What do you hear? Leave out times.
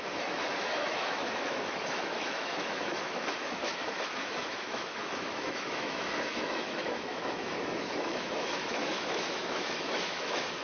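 Freight cars rolling steadily past close by: a continuous rumble and rattle of the cars, with steel wheels clicking over the rail joints.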